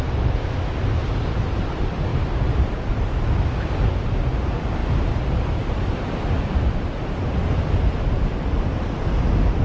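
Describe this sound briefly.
Ocean surf washing onto a sandy beach in a steady rush, with wind buffeting the microphone in low gusts.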